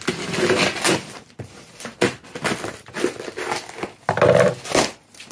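Cardboard box and its shiny wrapping being pulled and torn open by hand: crinkling and tearing in irregular bursts with sharp clicks, loudest about four and a half seconds in.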